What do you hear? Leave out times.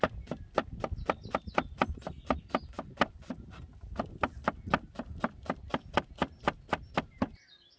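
A large cleaver chopping an onion on a wooden cutting board.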